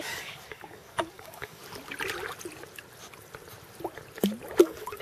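Weimaraner puppy paddling in a swimming pool: small splashes and lapping water. A few brief squeaky sounds come about four and a half seconds in.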